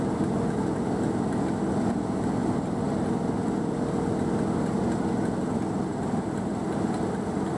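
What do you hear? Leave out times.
English Electric V12 diesel engine of a Class 37 locomotive idling steadily and loudly; the engine note shifts a few times.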